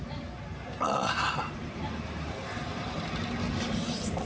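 A short, loud throat sound about a second in, like a burp, from a man eating pieces of cooked drumstick (moringa) pod. A low steady hum follows in the background.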